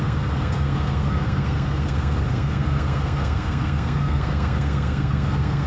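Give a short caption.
Steady car-cabin noise while driving in heavy rain: a low engine hum, tyres on the wet road and rain hitting the windscreen.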